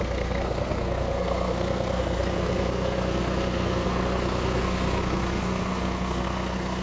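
Vintage farm tractor's engine running steadily at low speed as it tows a passenger wagon.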